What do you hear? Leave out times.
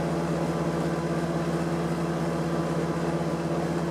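Prochem Performer 405 truck-mount carpet cleaner running steadily: its Nissan A15 engine driving the Sutorbilt vacuum blower and Cat pump, giving a loud, even drone with a strong low hum. The unit is working under load, with the pump at about 500 psi and the blower pulling vacuum.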